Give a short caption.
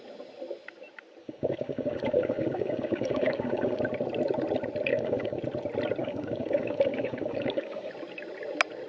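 Scuba divers' exhaled bubbles rushing and gurgling out of a regulator, heard underwater.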